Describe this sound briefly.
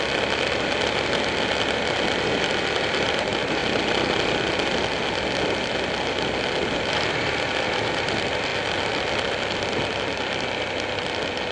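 Buell 1125R's V-twin engine running at road speed under wind and road noise, heard from a camera mounted on the moving bike.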